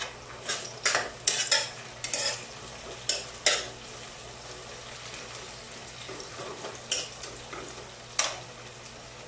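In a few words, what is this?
frying pan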